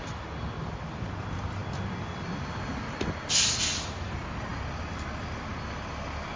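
City transit bus running at the curb with a steady low engine rumble; about halfway through, a short, loud hiss of compressed air from its air brakes.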